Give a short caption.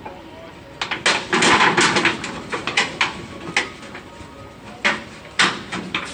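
Light, irregular taps and knocks on wooden deck boards as young long-tailed macaques move about and handle food on them, coming in two busy clusters.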